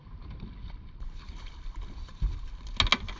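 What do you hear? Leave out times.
Atlantic sharpnose shark thrashing in a landing net at the side of a boat.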